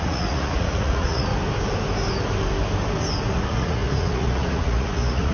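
Steady outdoor background rumble with faint, short high chirps recurring about once or twice a second.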